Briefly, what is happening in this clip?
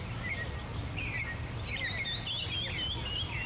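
Several songbirds chirping and singing in quick short notes.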